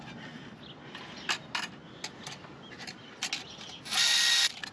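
Scattered metallic clicks of a ratchet and triple-square socket working on the CV axle bolts. About four seconds in, a power tool whirs once for about half a second.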